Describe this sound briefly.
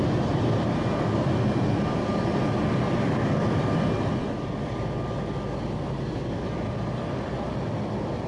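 Airbus CC-295 Kingfisher's two Pratt & Whitney PW127 turboprop engines running with the aircraft on the ground.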